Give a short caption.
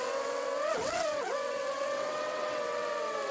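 Electric motors and propellers of an RC multicopter heard from on board: a steady buzzing hum made of several close pitches that drift against each other.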